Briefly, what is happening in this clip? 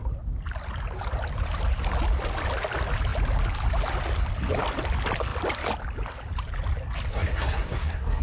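Wind buffeting the microphone on an open boat on the water, a heavy low rumble.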